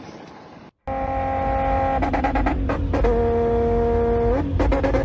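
Wind and surf noise for about a second. Then a car driving at speed with a door open: a loud, steady droning tone that drops and rises in pitch a few times, over heavy road and wind rumble, with regular short clicks.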